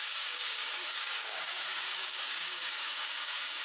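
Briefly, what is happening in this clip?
Plasma cutter hissing steadily as it cuts a suspension control arm to free its silent-block bushing. The hiss is briefly interrupted a few times.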